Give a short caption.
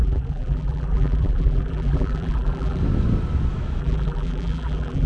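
Outdoor street ambience dominated by a steady, fluctuating low rumble of wind on the microphone, with faint voices in the background.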